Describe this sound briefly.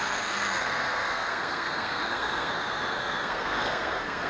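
Steady rushing wind noise over the microphone of a keychain camera carried aloft on a flying model plane.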